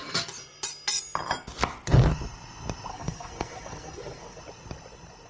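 Sound logo for the end card: a quick run of sharp clicks and clinks, then a heavy low hit about one and a half seconds in, whose ringing tail slowly fades away.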